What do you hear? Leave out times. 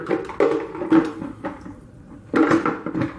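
Clear plastic dirty-water tank of a Hoover FloorMate Edge floor cleaner clattering and clicking as it is handled at a sink: a string of irregular hollow knocks.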